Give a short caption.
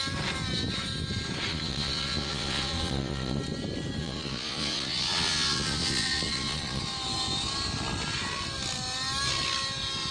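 Nitro (glow-engine) RC helicopter in aerobatic flight.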